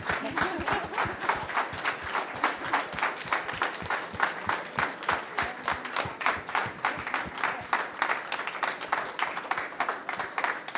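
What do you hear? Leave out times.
A roomful of people applauding.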